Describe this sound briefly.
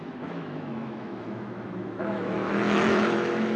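Bentley Continental GT3 race car's 4.0-litre twin-turbo V8 at full race pace, its note climbing in pitch as it accelerates.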